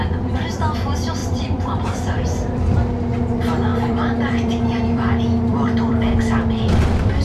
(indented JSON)
{
  "title": "Sq. Prince Léopold, Bruxelles, Belgique - In the Bus 89",
  "date": "2022-07-19 15:04:00",
  "latitude": "50.88",
  "longitude": "4.34",
  "altitude": "26",
  "timezone": "Europe/Brussels"
}